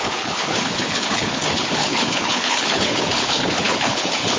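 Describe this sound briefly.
Ride-on miniature railway passenger cars rolling along the track: a steady rolling noise from the steel wheels on the rails, with a lot of fine clicking.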